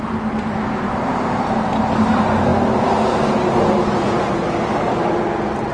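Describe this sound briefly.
A motor vehicle passing by.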